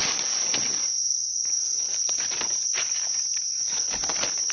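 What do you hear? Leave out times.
A steady high-pitched insect drone, with irregular rustling and crackling of dry leaf litter as small mushrooms are dug out by hand from the forest floor.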